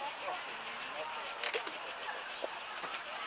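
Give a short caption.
Cicadas singing.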